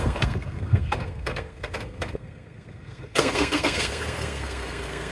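A 4x4's engine is started about two-thirds of the way in: a short burst as it catches, then it settles into a steady idle. Before that, a loud rush of noise at the start dies away to near quiet with a few clicks.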